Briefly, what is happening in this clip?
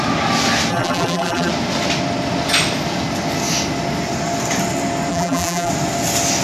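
Kawasaki C151 metro train slowing to a stop at a platform.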